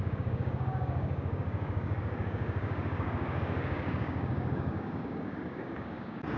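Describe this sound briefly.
Motor vehicle engines and street traffic running steadily.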